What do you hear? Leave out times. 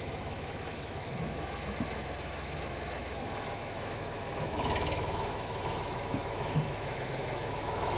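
Eicher 485 tractor's three-cylinder diesel engine running under load as it hauls a loaded trolley over rough ground.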